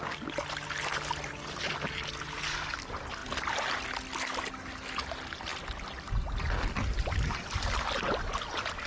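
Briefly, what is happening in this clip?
Shallow muddy water splashing and sloshing in irregular bursts as hands sweep and grope through it among flooded rice stubble.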